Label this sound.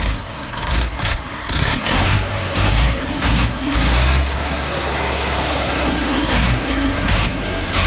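tractor engine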